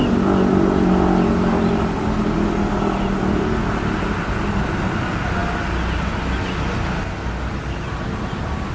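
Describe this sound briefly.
Hitachi ZX200 hydraulic excavator's diesel engine running as the boom and bucket dig into soil.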